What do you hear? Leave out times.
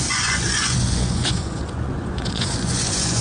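Paint roller on an extension pole rolling wet Qsil 216 silicone coating across solar-panel glass: a few soft, sticky scraping strokes.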